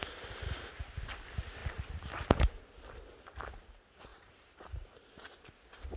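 Footsteps of a person walking on a dirt forest path covered in needles, irregular soft steps with one sharp snap about halfway through.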